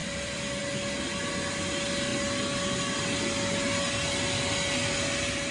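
Wet/dry vacuum running with a steady whine, sucking out the air conditioner's condensate drain line.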